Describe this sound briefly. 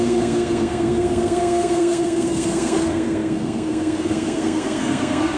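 S-Bahn class 420 electric multiple unit passing close on the line, its traction motor whine falling slowly and steadily in pitch over the rumble of its wheels on the rails.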